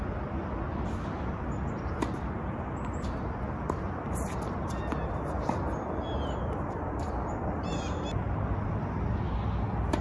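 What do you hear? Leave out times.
Tennis ball struck by rackets in a rally.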